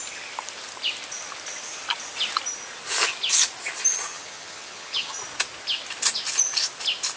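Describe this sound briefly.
Forest birds chirping and calling over a steady background of insects.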